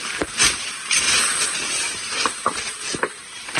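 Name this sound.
knocks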